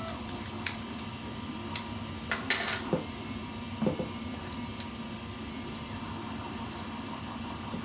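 Hands working tape and yarn onto a cardboard model hand: a few sharp clicks and short crinkles, the loudest about two and a half seconds in, over a faint steady hum.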